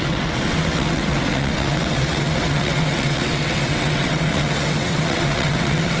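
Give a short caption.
Boeing 787-8 Dreamliner's two turbofan engines running at taxi idle: a steady low hum with faint higher whining tones above a broad rush.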